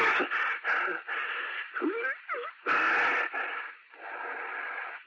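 A man's coughing fit from an old radio drama recording: harsh coughs and wheezing gasps for breath in a string of bursts, growing weaker toward the end. It is a sick man's attack of coughing, heavy enough to bring on his collapse.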